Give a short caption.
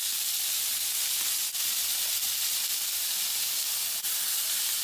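Rump steaks sizzling steadily in a hot cast-iron grill pan with rosemary and thyme sprigs, searing at high heat as they are turned with tongs.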